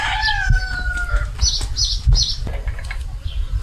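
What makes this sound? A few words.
rooster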